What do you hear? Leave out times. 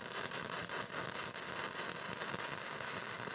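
Electric welding arc crackling as a steel billet is welded shut around its seams.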